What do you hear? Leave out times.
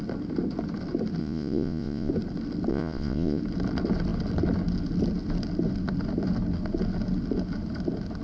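A vehicle travelling along a wet, narrow road in heavy rain: a steady rumble of tyres and motion over the soaked surface, with frequent short taps and a few sharper clicks.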